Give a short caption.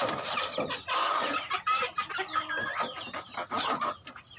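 A flock of Indonesian native chickens (ayam kampung) clucking and calling over one another without pause while they feed, with a few sharp taps now and then.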